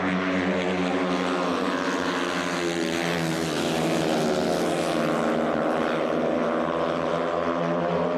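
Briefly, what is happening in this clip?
Several 500cc speedway solo motorcycles racing, their single-cylinder methanol-fuelled engines running hard together in a loud, steady drone.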